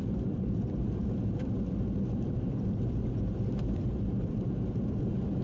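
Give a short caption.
Car driving along a wet road: steady low engine and road rumble, heard from inside the car.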